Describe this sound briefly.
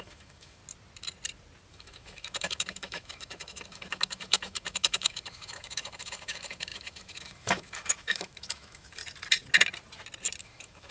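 Small steel bolts, lock washers and nuts clinking as they are fitted by hand into a strut top mount.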